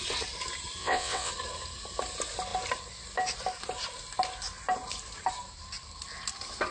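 Wooden spoon stirring potatoes frying in masala in a clay handi, knocking against the earthen pot every half second to second over a faint sizzle.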